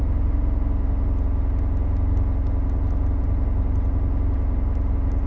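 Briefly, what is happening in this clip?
A steady low machine hum, like an idling engine.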